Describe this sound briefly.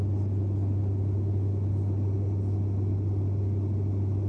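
Cabin drone of an ATR 72-600's Pratt & Whitney PW127 turboprop and six-bladed propeller in flight, heard from a window seat beside the engine: a loud, steady deep hum with a strong low tone.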